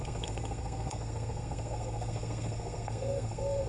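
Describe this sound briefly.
A boat motor running steadily with a low, even hum, broken by a few sharp single clicks.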